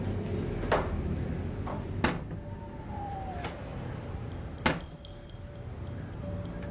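A fist knocking on an old wooden door: a handful of slow, irregular single knocks, one every second or two, over a low steady rumble.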